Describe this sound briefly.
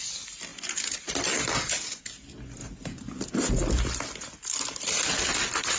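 Unboxing handling noise: cardboard box and paper packaging rustling and tearing in short scrapes.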